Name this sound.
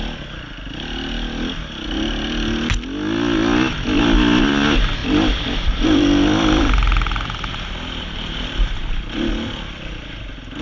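motorcycle engine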